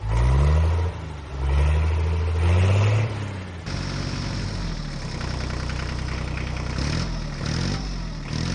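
Diesel tractor engine revving up and down three times, then changing abruptly about halfway through to steadier running with a few short revs near the end.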